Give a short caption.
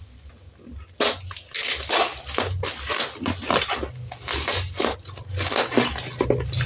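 Brown packing tape being peeled and ripped off a parcel wrapped in black plastic, with the plastic crinkling.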